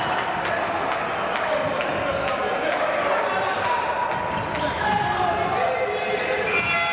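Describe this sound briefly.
A handball bouncing on an indoor hall floor in play, with sharp knocks and players' and spectators' voices echoing in the large hall.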